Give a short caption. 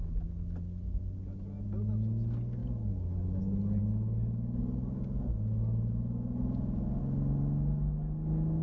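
Toyota Supra A90's turbocharged 3.0-litre straight-six heard from inside the cabin on a track lap. Its pitch climbs and falls as the driver accelerates and brakes.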